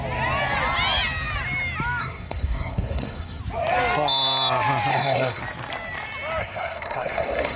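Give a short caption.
Several voices shouting and calling at a soccer game, many overlapping at once.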